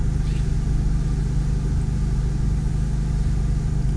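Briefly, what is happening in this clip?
Steady low rumble with a constant low hum.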